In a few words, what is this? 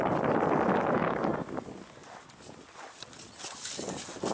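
footsteps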